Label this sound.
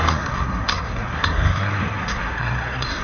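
keys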